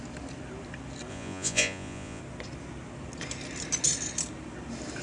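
Steel lock pick clicking in the keyway of a Yale pin-tumbler padlock: a sharp click a little under 2 seconds in, then a short run of metallic clinks and scraping about 4 seconds in as the pick comes out of the keyway.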